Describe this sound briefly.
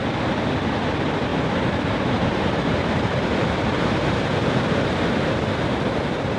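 Breaking ocean surf.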